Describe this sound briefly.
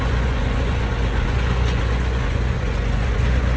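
New Holland Ford 6610 tractor's diesel engine running steadily.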